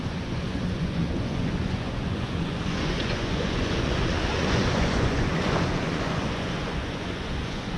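Ocean surf washing and breaking over the boulders of a rock jetty, building to a louder surge midway and then easing off, over a faint steady low hum.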